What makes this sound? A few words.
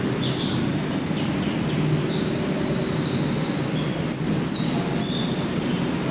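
bird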